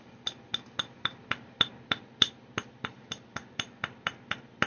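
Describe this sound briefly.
Flintknapping: a round abrading stone scraped back and forth along the edge of a stone biface (a Clovis point preform) in quick runs of sharp scratchy clicks, roughening the edge before the next strike.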